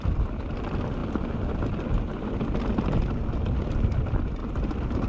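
Wind rushing over the camera microphone while an electric mountain bike rattles down a rough, wet trail: a steady low rumble with many small clicks and knocks from the tyres and frame on the ground.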